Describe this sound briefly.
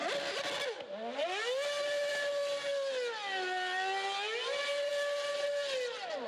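Red Bull RB7 Formula One car's V8 engine revving hard, its pitch sweeping up and down again and again.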